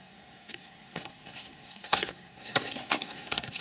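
Trading cards being handled and shuffled in the hands: a scattered series of light clicks and flicks as the cards are swapped, starting after a short quiet moment.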